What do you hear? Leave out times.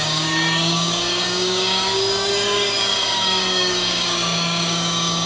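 CNC spindle motor driven by a Huanyang VFD, running with a steady whine whose pitch steps and glides up and down as its speed is adjusted from Mach3.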